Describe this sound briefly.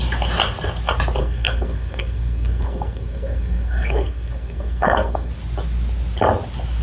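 A person chewing and crunching crispy chocolate desserts close to the microphone: a dense run of small crackles and crunches.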